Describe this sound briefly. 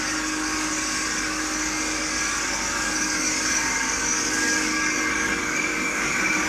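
Industrial hot air popcorn machine running, a steady machine hum with several held whining tones over a high hiss.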